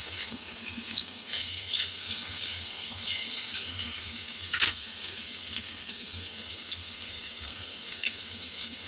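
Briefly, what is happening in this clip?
Ham and carrot strips frying in oil in a nonstick pan: a steady sizzle with occasional sharp pops and crackles.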